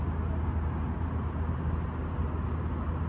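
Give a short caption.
Airbus A320 cabin noise at cruise: a steady, loud rumble of engine and airflow with a strong low hum, heard from inside the passenger cabin.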